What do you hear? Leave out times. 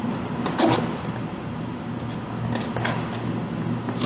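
Packaging being handled as a box is opened and unpacked: a series of short, sharp rustles and clicks.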